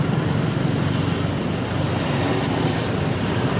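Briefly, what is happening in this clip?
Steady low outdoor background rumble.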